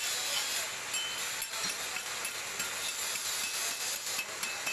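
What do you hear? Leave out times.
A metal hand tool tapping and scraping on the welded flange of a stainless steel flexible exhaust pipe.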